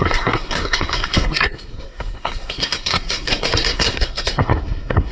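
Paintball markers firing in quick, irregular strings of sharp pops, with some paintballs smacking against bunkers.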